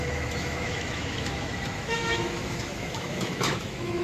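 Road traffic: engines running with a vehicle horn tooting briefly about two seconds in and again near the end, and a single sharp clack between them.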